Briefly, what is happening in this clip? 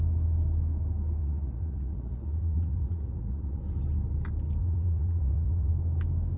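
Car driving: a steady low rumble of engine and road noise.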